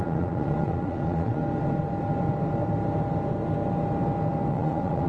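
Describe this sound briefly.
General Electric GE90-115B turbofan of a Boeing 777-200LR in flight, heard inside the cabin ahead of the wing: a loud, steady engine roar with one steady high whine held over it.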